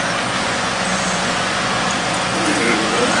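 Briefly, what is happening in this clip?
A steady, even engine hum with faint background noise, unchanging throughout.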